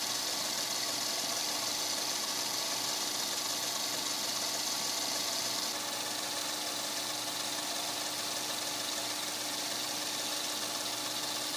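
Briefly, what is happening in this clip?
Smarty AT-300 lathe running on its belt drive, powered by a 750 W three-phase motor on a variable-frequency drive. A steady whine and hiss.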